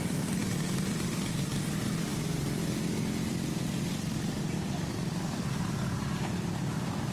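Steady rumble of road traffic, cars and motorbikes crossing a pontoon bridge.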